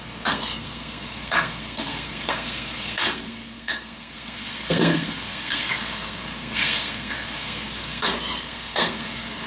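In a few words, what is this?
wok stirring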